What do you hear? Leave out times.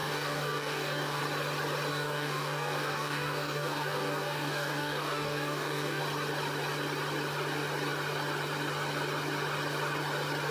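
Truck-mounted borewell drilling rig running: a loud, steady diesel drone.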